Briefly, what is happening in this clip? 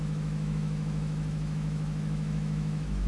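Turbocharged Honda Civic VTi engine running at a steady speed on the dyno.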